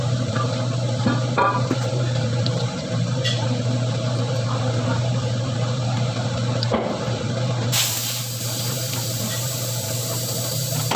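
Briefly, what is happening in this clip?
Metal hand tools clinking and tapping now and then over a steady low hum.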